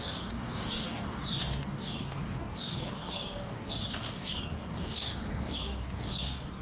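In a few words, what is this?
bird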